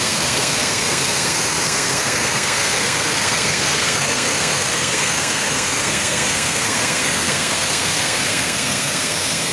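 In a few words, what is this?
waterfall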